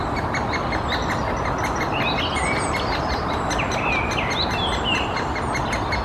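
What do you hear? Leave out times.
Great spotted woodpecker nestling calling from its nest hole: a persistent run of short, high calls repeated again and again, over a steady background hiss.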